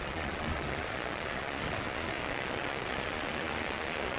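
Seawater surging and foaming over shore rocks: a steady rushing wash of surf.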